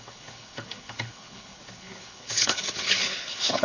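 Paper rustling and scraping as a folded edge is pressed and rubbed down with a plastic tool, starting about two and a half seconds in, after a few faint light clicks.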